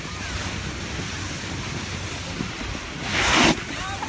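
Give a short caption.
Snowboard sliding and scraping over packed snow, with wind on the microphone: a steady hiss broken by several louder rushing scrapes.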